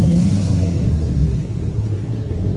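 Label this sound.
car engine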